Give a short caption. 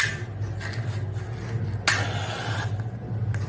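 A matchstick struck again and again against the striking strip of a matchbox: a series of short, sharp scrapes.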